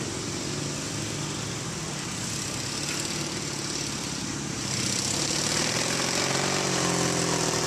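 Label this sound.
motorcycle engine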